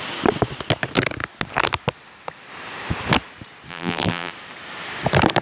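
Irregular sharp pops and knocks from walking with a handheld phone, over a faint steady hiss, with a dense cluster about half a second in and another near the end.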